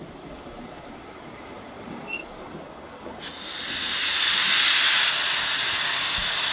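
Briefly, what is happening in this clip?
Canadian Northern 2141, a 1912 2-6-0 steam locomotive, blowing steam from its cylinder drain cocks.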